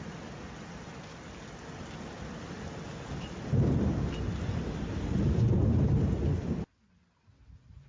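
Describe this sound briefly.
Heavy rain as a steady hiss.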